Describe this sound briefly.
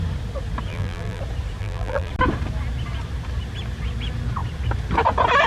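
Chickens clucking softly and pecking at scattered rice among feeding dogs, over a steady low hum.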